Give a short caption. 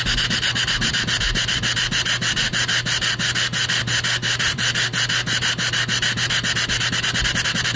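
Stuart 10V single-cylinder model steam engine running on compressed air: a fast, even chuffing of hissing exhaust pulses.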